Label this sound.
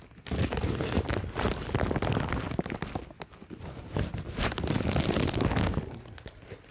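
handling noise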